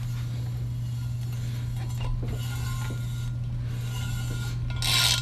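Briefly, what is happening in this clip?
M14x1.25 spark plug thread-repair tap being turned by hand in an aluminum cylinder head, cutting new threads: faint metallic clicks and scraping.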